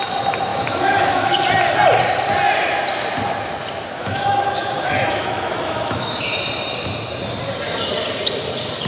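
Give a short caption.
Basketball game on a hardwood gym floor: a ball dribbling and bouncing, sneakers squeaking in short bursts, and players' indistinct shouts, all in a large gym hall.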